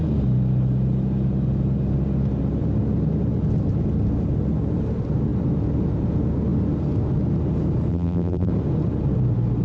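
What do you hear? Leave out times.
Mitsubishi Lancer Evolution X MR's turbocharged 2.0-litre four-cylinder, fitted with an aftermarket exhaust and catted test pipe, running steadily under way, heard inside the cabin over road noise.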